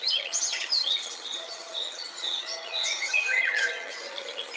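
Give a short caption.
Several birds chirping and calling, over a low call repeated many times.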